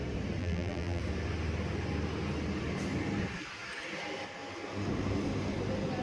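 Steady indoor din of a busy fast-food restaurant: a low machine hum under a wash of background noise, which thins out for about a second near the middle.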